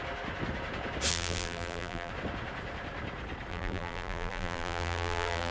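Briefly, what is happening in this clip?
Road traffic: a motor vehicle passing.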